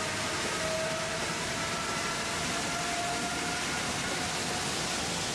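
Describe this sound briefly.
Cabin noise of an Orion V transit bus gathering speed on a wet highway: a steady rush of tyres on wet road with a drivetrain whine rising slowly in pitch.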